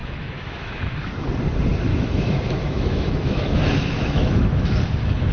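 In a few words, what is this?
wind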